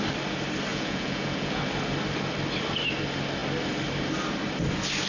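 Steady low hum of an air conditioner running in the room, with a brief rustle near the end.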